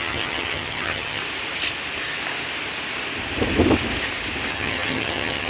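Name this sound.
cricket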